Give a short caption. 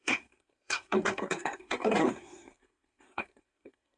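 MTech fixed-blade knife shaving curls down a wooden strip to make a feather stick: irregular scraping strokes in short bursts.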